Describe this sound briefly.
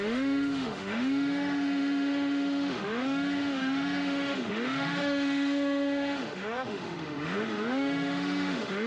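Mountain snowmobile engine revving up and down over and over as the throttle is worked through deep powder among trees, with a few longer stretches held at steady revs.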